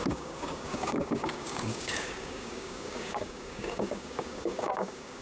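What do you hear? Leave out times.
A honeybee colony buzzing steadily at an open wooden hive, with scattered sharp wooden knocks and clunks as the hive boxes, frames and cover are handled and the hive is closed.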